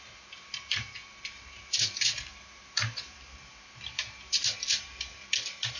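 Typing on a computer keyboard: uneven key clicks, about two or three a second.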